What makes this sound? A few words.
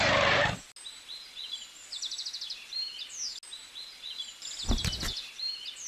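tractor engine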